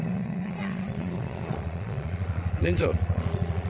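Electric paper plate making machine running: a steady motor hum, then from about a second and a half in a fast, even low pulsing that grows louder as the machine works through a pressing cycle.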